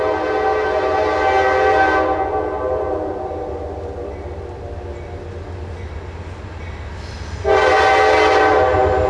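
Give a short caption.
Norfolk Southern diesel freight locomotives, a GE C44-9W leading an EMD SD70M, sound a chord horn in three long blasts for a grade crossing as they approach, over a low engine rumble.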